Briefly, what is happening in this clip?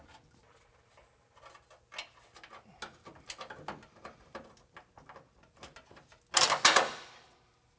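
Bolts, nuts and a compressor mounting bracket handled and fastened by hand against a truck's steel cross member: scattered metallic clicks, taps and rattles.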